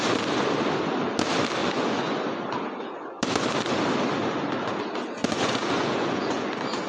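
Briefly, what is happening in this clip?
Aerial fireworks exploding in a rapid, near-continuous barrage of bangs and crackles.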